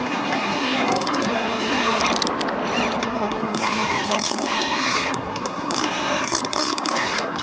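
Steady rushing noise of road traffic, with short crackles of sweatshirt fabric rubbing against the microphone.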